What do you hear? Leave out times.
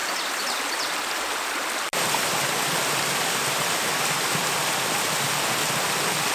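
Mountain creek flowing over rocks, a steady rush of water.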